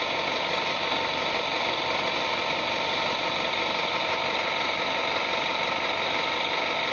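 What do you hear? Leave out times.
The Detroit Diesel Series 50 four-cylinder diesel of a 1996 Nova RTS transit bus, heard from on board.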